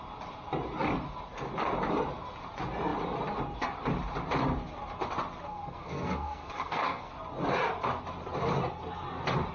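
Hand scraper or putty knife scraping peeling paper tape and joint compound off a drywall ceiling seam, in short irregular strokes roughly one or two a second.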